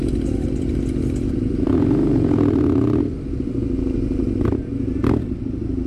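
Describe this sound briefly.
Husqvarna Nuda 900R's parallel-twin engine running through an aftermarket full exhaust at low road speed, a steady throb.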